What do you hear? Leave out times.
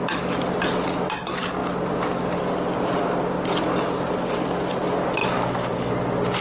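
A spoon stirring raw shell-on shrimp through an oily spice-and-lemon marinade in a bowl, with scattered sharp clicks of the utensil knocking against the bowl.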